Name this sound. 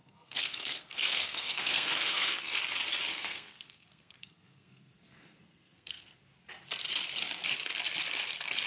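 LEGO bricks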